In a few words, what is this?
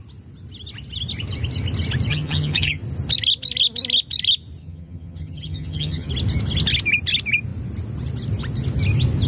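bulbul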